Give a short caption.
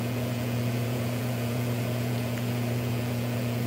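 Steady low hum with a faint hiss under it, holding an even level throughout.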